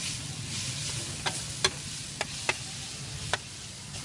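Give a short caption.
A spatula scraping and clacking against a large flat wok as noodles, greens and bean sprouts are stir-fried, with a steady sizzle underneath. There are about a dozen sharp clacks at uneven intervals.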